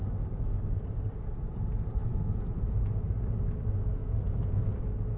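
Moving road vehicle running steadily: a continuous low engine and road rumble with a faint steady hum above it.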